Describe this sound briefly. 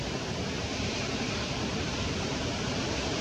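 Steady rushing noise of breaking surf, with wind buffeting the microphone.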